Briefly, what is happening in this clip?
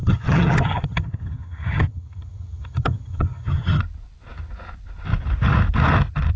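A manatee mouthing and rubbing against the clear plastic hull of a canoe: irregular scraping and rubbing in bursts.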